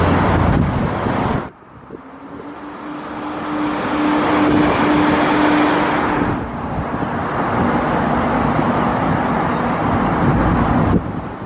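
Road traffic noise in the open air, broken off sharply about one and a half seconds in and again near the end. In the middle a vehicle's engine hum swells and then fades.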